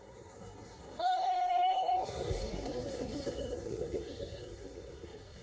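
A train horn sounds one steady blast about a second long, starting a little over a second in. The rumble of a running train follows and slowly fades away.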